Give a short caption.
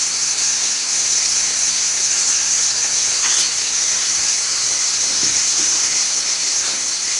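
Sliced squid sizzling steadily in butter and oil in a frying pan.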